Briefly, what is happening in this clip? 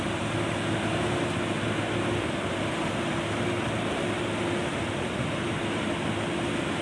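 A vehicle's engine running steadily along a rough dirt road, with a constant hum over tyre and road noise.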